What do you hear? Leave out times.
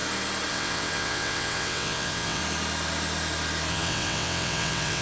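600-watt corded electric drill running steadily, driving a drill-powered Wolfcraft transfer pump that is pumping diesel.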